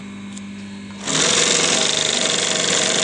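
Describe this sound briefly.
Twin-needle industrial sewing machine stitching a short test seam.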